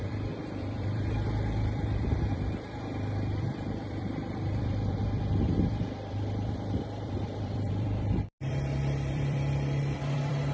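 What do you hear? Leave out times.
ATV quad-bike engine running steadily while riding.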